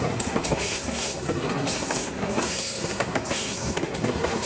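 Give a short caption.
Passenger train rolling along, heard from outside the cars: a steady rumble of wheels on rail with frequent irregular clicks and clacks from the wheels running over rail joints.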